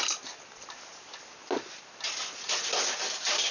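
Small handling noises on a workbench as a cordless drill motor is put down on a cutting mat: a few light clicks, a sharp knock a little under two seconds in, then about a second and a half of rustling and scraping with small clicks.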